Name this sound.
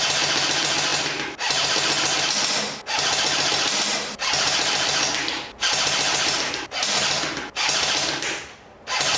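airsoft rifle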